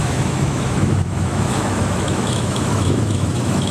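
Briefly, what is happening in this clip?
Street traffic noise: a steady rumble of vehicle engines running close by.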